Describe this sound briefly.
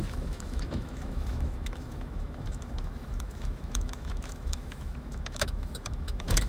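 Steady low rumble inside a car's cabin on the road, with scattered light rattles and clicks.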